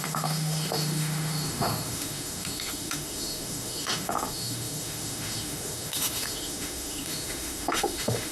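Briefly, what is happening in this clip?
Metal spoon clinking and scraping against a plastic tub in scattered bursts while minced pork is mixed with seasonings.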